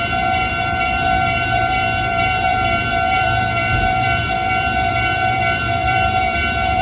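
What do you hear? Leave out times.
Meitetsu level crossing warning alarm ringing steadily at fixed pitches, as several crossing signals sound together, the warning that a train is approaching and the barriers are down.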